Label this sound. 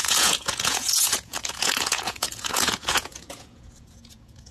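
foil wrapper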